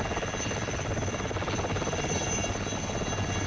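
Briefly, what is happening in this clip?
Alouette III helicopter's Artouste turboshaft engine and main rotor running at take-off power as it lifts off and hovers.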